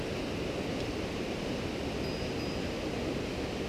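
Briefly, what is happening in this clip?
Steady rushing noise with no distinct events: wind buffeting the microphone, mixed with a mountain stream running nearby.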